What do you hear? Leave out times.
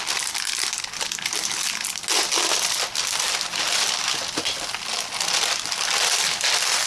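Thin clear plastic poly bag crinkling and crackling as hands handle and open it to take out a folded polo shirt.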